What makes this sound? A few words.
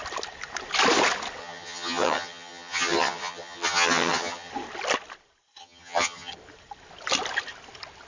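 water splashing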